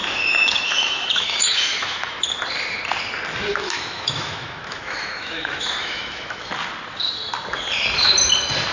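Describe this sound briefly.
Table tennis balls ticking on tables and bats, many short irregular pings at differing pitches overlapping throughout, with indistinct voices in the background.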